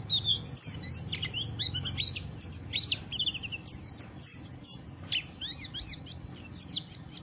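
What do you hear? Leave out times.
White-eye (pleci) chattering in its rough, rapid 'ngeriwik' call, the excited chatter that provokes a rival to answer.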